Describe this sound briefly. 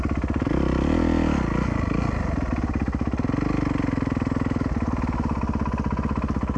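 Motocross bike engine being ridden, its revs rising and falling over and over.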